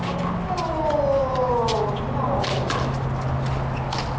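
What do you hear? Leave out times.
Handball rally: a small rubber ball slapped by gloved hands and cracking off concrete walls, giving a string of sharp smacks at irregular intervals over a steady low hum.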